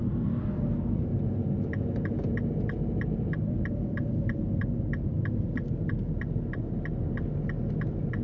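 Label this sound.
turn signal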